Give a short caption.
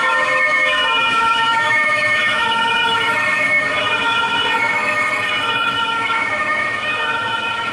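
German police car two-tone siren (Martinshorn) sounding, alternating between two pitches, and slowly growing fainter.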